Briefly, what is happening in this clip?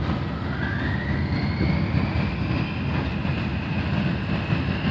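Vehicle engines and tyres rumbling steadily in a slow-moving parade.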